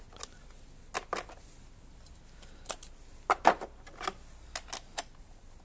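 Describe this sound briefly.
Bosch AdvancedDrill 18 cordless 18 V drill driver run briefly on its trigger.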